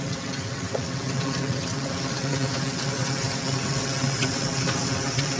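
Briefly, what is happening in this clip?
A vehicle engine running steadily.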